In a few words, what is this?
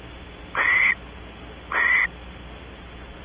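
barn owl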